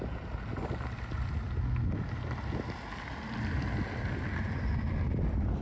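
Cars driving slowly past, engine and exhaust sound swelling about one and a half seconds in and again near the end, with wind on the microphone.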